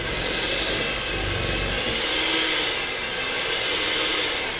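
Electric hand mixer running steadily, its beaters creaming margarine, powdered sugar and egg into sugar-cookie dough in a bowl.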